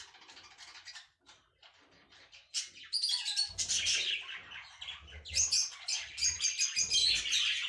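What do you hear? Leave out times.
Budgerigars chirping and chattering in rapid high twitters.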